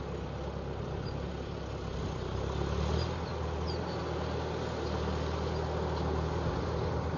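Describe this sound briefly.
Fendt 415 Vario tractor's four-cylinder diesel engine running steadily under ploughing load as it pulls a Kverneland ED85 four-furrow plough.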